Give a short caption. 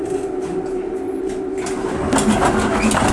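Tram in motion heard from inside the car: a steady whine from its electric drive over the low rumble of the running gear.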